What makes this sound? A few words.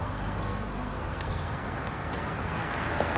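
car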